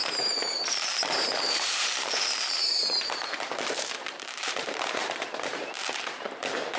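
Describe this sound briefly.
Fireworks going off close by: a dense, continuous crackle of bangs and pops from rockets and fountains.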